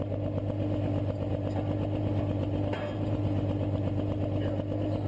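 Pulling tractor's engine running loudly at a steady, unchanging pitch under load during a tractor pull.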